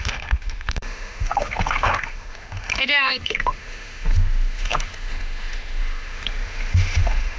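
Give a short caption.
Ocean waves and water sloshing and splashing around a GoPro held at the surface in the surf, with the camera dipping into and out of the water. The noise surges and fades unevenly, broken by a few sharp knocks.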